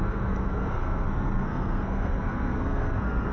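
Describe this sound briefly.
Street traffic.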